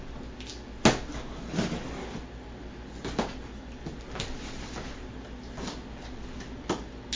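Large cardboard box being opened by hand: packing tape cut and the top flaps worked open, making a string of short scrapes, snaps and rustles. The sharpest comes about half a second in.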